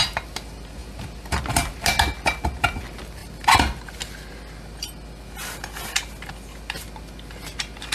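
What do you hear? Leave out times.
Irregular clicks, taps and scraping of metal parts being handled as a chainsaw cylinder is slid down over the piston, held in a piston ring compressor, and set onto the crankcase.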